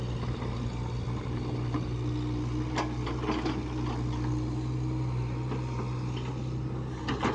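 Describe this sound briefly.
Kobelco mini excavator's diesel engine running steadily as the bucket digs into a pile of broken rock and soil, with a few sharp knocks of stone against the steel bucket.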